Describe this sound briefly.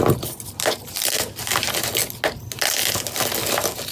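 Hands crushing fresh blocks of SPRI gym chalk: a quick, irregular run of dry crunches and crumbles. The playback is sped up.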